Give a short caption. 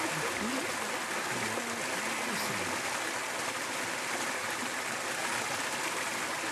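Stream water flowing in a steady rush, swirling in small whirlpools.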